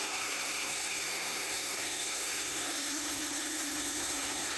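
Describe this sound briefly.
Electric miter saw running and cutting through a pine 2x4 at a 45-degree angle, a steady loud whine of motor and blade in wood.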